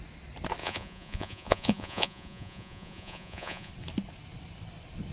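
Night thunderstorm ambience: a steady low rumble with a few sharp taps and clicks scattered through it, the loudest cluster about two seconds in.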